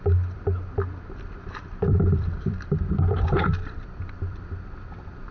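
Footsteps in flip-flops over loose river stones, with knocks and clatter of a speargun being handled and set down on the rocks; the loudest clack comes near three and a half seconds in, after which it goes quieter.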